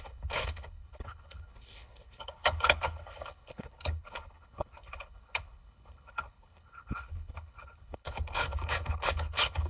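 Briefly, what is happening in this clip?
A plastic part being worked out of a car's rear centre console by hand: quick runs of clicks and rubbing in three spells, quieter in between.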